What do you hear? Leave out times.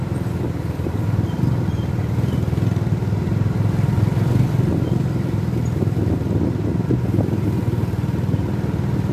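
Motorcycle engine running steadily while riding along a road, heard from the rider's seat with wind noise on the microphone.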